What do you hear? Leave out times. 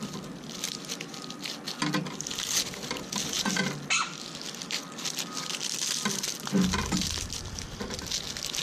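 Dried sunflower seeds rustling and crackling as they are rubbed out of a ripe sunflower head by hand, the loose seeds pattering and clicking as they drop onto the tabletop.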